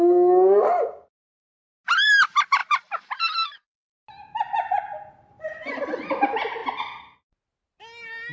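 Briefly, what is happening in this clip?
Spotted hyenas calling. A rising call comes first.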